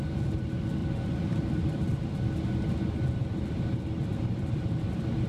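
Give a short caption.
Boeing 757 turbofan engines at climb power, heard inside the cabin beside the engine: a steady deep rumble with several constant whining tones over it.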